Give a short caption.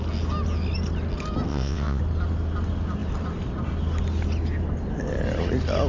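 Geese honking.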